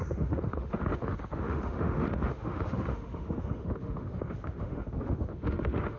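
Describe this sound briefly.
Wind buffeting the microphone outdoors.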